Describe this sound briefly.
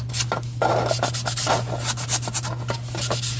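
Hand-sanding the plastic body of a Chrysler 300 model kit to prep it for primer: a continuous hissing rub of back-and-forth strokes, broken by many short pauses between passes.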